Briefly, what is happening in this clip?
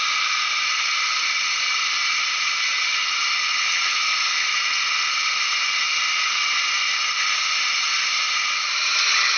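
Vertical milling machine running.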